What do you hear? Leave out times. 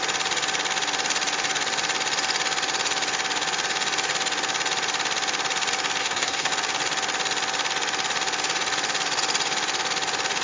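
Steady mechanical whirring with a constant whining tone, unchanging and without any beat or pause.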